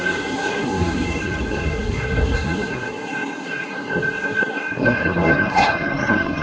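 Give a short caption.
Level crossing warning bell ringing steadily while an electric suburban train runs across the crossing.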